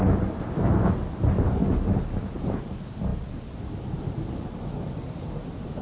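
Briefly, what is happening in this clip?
Thunderstorm: rolling thunder over steady rain.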